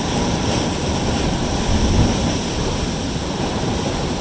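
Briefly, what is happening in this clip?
Ocean surf surging through a narrow rock channel.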